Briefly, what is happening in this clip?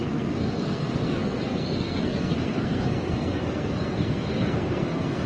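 Steady road traffic noise, with faint high, swooping bird calls over it for most of the stretch.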